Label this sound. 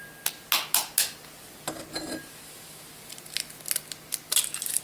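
eggs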